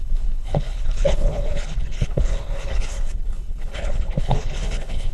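Scuffs and scrapes of a hiker's shoes and hands on rock and rope while climbing down, with a few sharp knocks, over a steady low rumble of handling noise on a body-worn action camera.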